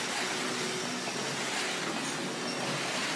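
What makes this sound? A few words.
die-cutting machine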